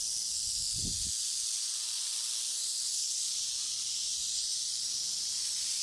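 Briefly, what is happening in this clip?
Rattlesnakes rattling.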